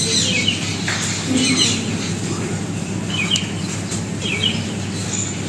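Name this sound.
bird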